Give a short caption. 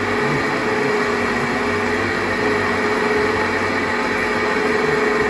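Metal lathe running at a steady speed with a constant hum, while abrasive paper is held against a carbon fiber tube spinning in its three-jaw chuck.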